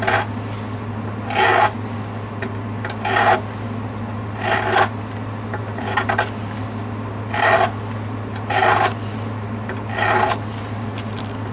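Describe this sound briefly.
Fret ends of a Greco SA-64-60 semi-acoustic being dressed with a small hand file.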